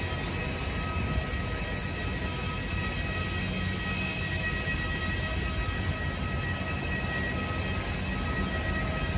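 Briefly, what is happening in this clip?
Steady rumble of aircraft turbine engines and ground equipment on the apron.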